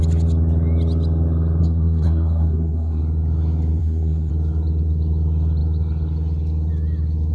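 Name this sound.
motor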